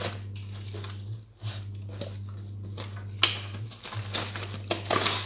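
Plastic wrap and a plastic bag crinkling and rustling as they are pulled off a whole raw chicken on a foam tray, getting louder and busier in the last couple of seconds, over a steady low hum.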